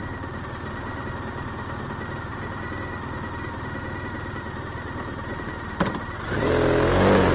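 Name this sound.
motorcycle engine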